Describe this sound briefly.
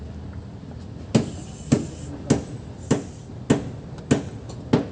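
Hammer blows.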